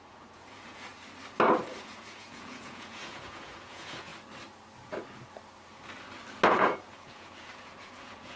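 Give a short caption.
Hands working a loaf of dough into a linen couche cloth in a tray.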